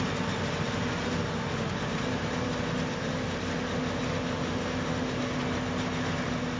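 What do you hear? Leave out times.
John Deere self-propelled forage harvester running under load while chopping standing maize: a steady heavy engine drone with several steady hum tones over a broad rushing noise.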